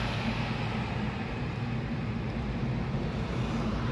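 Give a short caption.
Wind rumbling steadily on a bicycle-mounted camera's microphone while riding on the road, with a few motor vehicles swishing past.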